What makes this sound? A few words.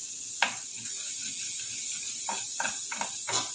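frying oil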